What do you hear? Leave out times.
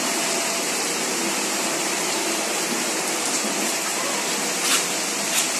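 Heavy rain falling steadily on a paved street and pavement.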